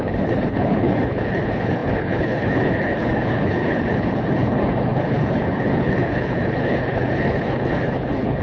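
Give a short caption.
Motorcycle cruising at a steady speed: a constant mix of engine, road and wind noise with no change in pace.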